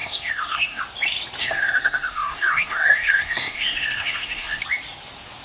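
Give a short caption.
Wild birds chirping and calling in a busy chorus of short whistled notes and quick rising and falling glides.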